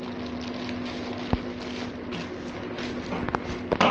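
Clear polythene packaging crinkling and rustling as hands rummage through bagged accessories. There is a sharp click about one and a half seconds in, and a louder burst of crinkling near the end.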